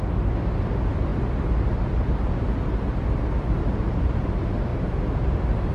Rua Taguá - Night
Night in São Paulo in one business day. #brasil #SAOPAULO #CENTRO #Hospitais #BRAZIL
- Liberdade, São Paulo - SP, Brazil, 3 May, 00:10